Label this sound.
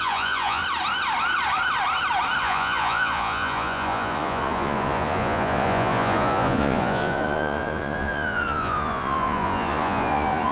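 siren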